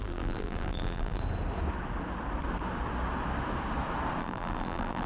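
Steady ambient background noise with faint, short, high chirps like birds scattered through it, and two sharp clicks in quick succession about halfway through.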